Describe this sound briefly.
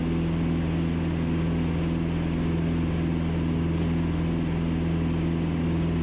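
The twin four-cylinder Lycoming engines and propellers of a Piper Twin Comanche PA-30B, running steadily in flight and heard from inside the cabin as an even drone.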